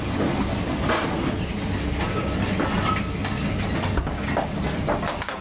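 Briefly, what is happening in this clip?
Restaurant kitchen during service: a steady sizzle of food frying on the range under a constant hiss.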